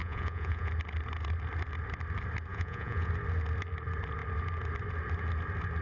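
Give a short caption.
A vehicle driving at steady speed: constant engine and road rumble, with wind on the microphone of a camera mounted on the vehicle.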